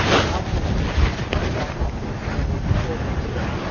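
Wind rumbling and buffeting on the microphone, with a short burst of hiss right at the start.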